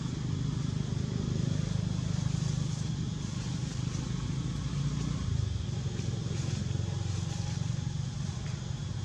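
A steady low engine hum, such as a motor vehicle running nearby, that shifts slightly in pitch about five seconds in, over a constant high hiss.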